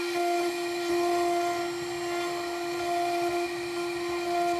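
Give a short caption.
CNC router spindle whining at a steady pitch while a 90-degree V-bit engraves lettering into a wooden board, with the noise of the cut under the whine.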